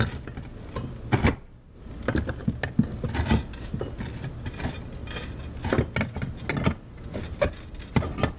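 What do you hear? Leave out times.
Concrete roof tiles scraping and knocking against each other as a tile is worked loose and lifted out by hand, an irregular run of gritty rubbing and short hard clicks.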